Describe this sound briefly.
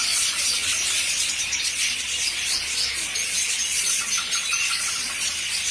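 A dense, continuous chorus of many caged lovebirds and cockatiels chattering and screeching at once, with no pause. A low steady hum runs underneath.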